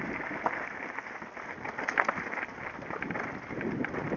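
Mountain bike riding fast downhill over a rocky dirt singletrack: tyres crunching over loose stones and the bike rattling, with scattered sharp knocks, the loudest about two seconds in.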